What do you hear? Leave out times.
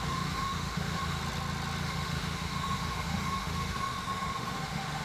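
J.A.P. Model 55 generator set's engine running steadily, driving its generator.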